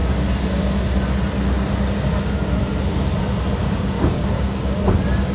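Airbus A320-251N's turbofan engines running at taxi power: a steady low rumble with a hiss over it as the airliner rolls along the taxiway.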